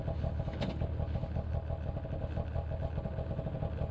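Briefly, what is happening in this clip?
A motor vehicle's engine running steadily.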